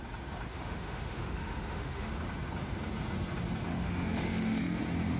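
Motor vehicle engine running, with a low drone that grows louder over the last two seconds.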